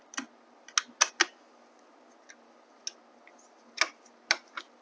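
A scattering of sharp, irregular clicks and taps, about eight, from a small hand screwdriver and tiny screws against the plastic cover of a Bafang M600 mid-drive motor as the screws are started into place.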